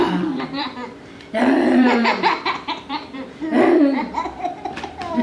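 A toddler girl laughing in about four short bursts.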